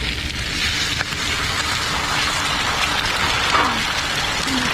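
Beaten egg sizzling in a hot frying pan: a steady frying hiss that swells as the egg is poured in and keeps going as it cooks.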